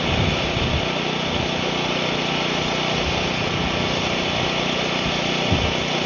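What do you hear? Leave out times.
Wind buffeting the camera microphone: a steady rushing hiss with irregular low gusty rumbles, over a faint steady hum.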